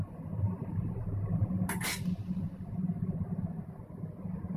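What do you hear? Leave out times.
Kitchen sounds as spices are spooned into a steel pot of meat on a gas stove.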